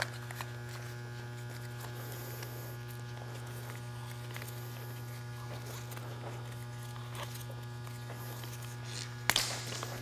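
Tape being wrapped around a push-rod coupling: faint handling clicks, then a short burst of noise about nine seconds in as tape is pulled off the roll. A steady low hum runs underneath throughout.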